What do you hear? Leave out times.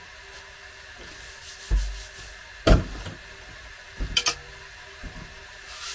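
Scattered knocks and clatter of food being handled on a wooden table, with a few heavy thumps early on and a run of crinkling as a knife cuts open a plastic-wrapped pack of raw meat.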